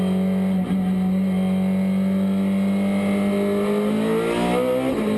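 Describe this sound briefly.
Ferrari GT race car's V8 engine heard from inside the cockpit at speed on track. The revs repeatedly climb through the gears, drop quickly at each gear change and fall away under braking before rising again.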